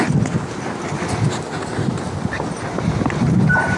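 Cattle hooves thudding and scuffing irregularly on soft sandy ground as a small herd walks. A short high steady tone sounds near the end.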